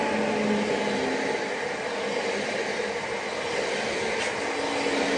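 Electric multiple unit (a 48WE) running past at a platform: a steady rumble of wheels on rail with a hum from its traction equipment, easing off as the last car goes by.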